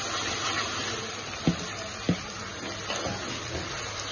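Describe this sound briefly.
A gravy of onions and green peppers in soy, chilli and tomato sauces with water sizzling and bubbling in a wok, a steady hiss that slowly fades.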